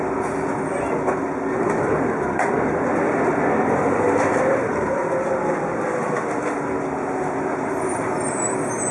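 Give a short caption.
Orion V transit bus heard from inside the cabin: steady engine and drivetrain hum while riding.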